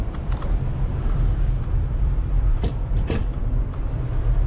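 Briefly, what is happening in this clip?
Steady low wind rumble on the microphone of a camera riding on a moving bicycle, over faint city street noise.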